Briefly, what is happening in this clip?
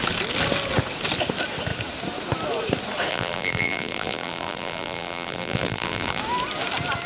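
Players' voices calling out on a futnet court, with a few sharp knocks of the ball being struck.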